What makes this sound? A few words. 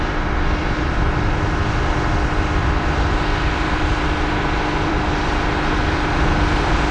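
vehicle engine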